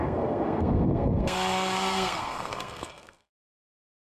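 Chainsaw running: a rough, noisy stretch, then a steady high engine note from about one and a half seconds in. The sound cuts off abruptly near the end.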